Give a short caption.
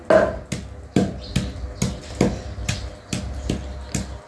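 Wooden pestle pounding in a wooden mortar, crushing a garlic-and-herb paste.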